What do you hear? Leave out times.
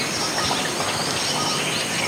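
Rural outdoor ambience.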